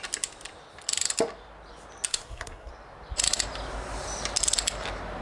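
Ratchet wrench clicking in several short bursts of rapid clicks as the M8 nuts on a gearbox differential cover are run down and tightened to 27 Nm.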